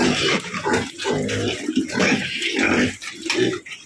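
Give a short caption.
Several young Duroc and Large White pigs feeding together, grunting and chewing in a steady, irregular run of short sounds, with a few high squeals.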